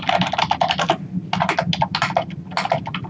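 Computer keyboard typing: quick runs of soft keystrokes in clusters, with brief pauses between them.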